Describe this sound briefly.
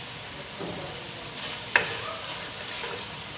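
Chicken, broccoli and green beans stir-frying in a pot: a steady sizzle, with a wooden spatula knocking and scraping against the pot a dozen or so times at uneven intervals.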